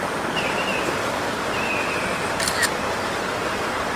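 Steady wind noise on the microphone. A little after halfway, a camera shutter fires with two quick clicks close together.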